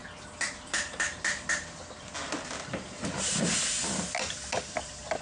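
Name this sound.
terrarium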